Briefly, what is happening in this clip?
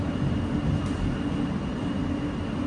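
Alstom R160A subway car heard from inside the car while running: a steady low rumble of wheels and running gear on the track.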